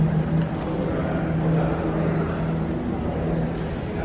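Ambient noise of a large indoor convention hall: a steady low hum over a constant wash of background noise.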